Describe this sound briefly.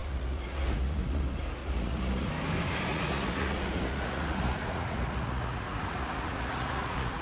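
Hong Kong double-decker tram running along its street tracks, heard from on board: a steady low rumble of the car and its wheels on the rails.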